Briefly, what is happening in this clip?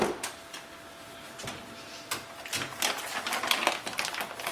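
Handling noise of small hard objects: a few sharp clicks.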